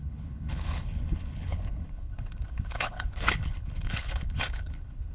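Rustling and handling noise with a few sharp clicks, as small metal utensils are pulled from and slipped into a fabric hanging storage pocket. The clicks come in a cluster in the second half.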